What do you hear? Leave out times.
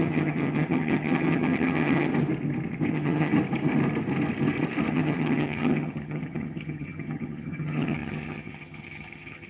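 Wall urinal flushed by its flush valve: a sharp click of the handle.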